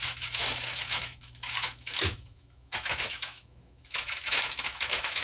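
Aluminium foil crinkling in several irregular bursts with short gaps, as gloved hands move halved onions and ginger around on it.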